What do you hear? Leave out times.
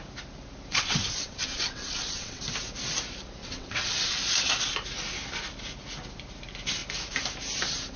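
A square sheet of paper rustling and scraping as its four corners are folded in to the centre and the folds are pressed flat with the fingers. It comes in irregular bursts.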